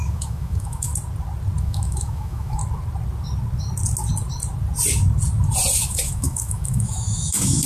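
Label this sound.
gas burner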